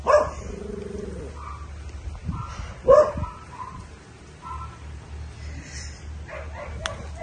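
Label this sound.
dog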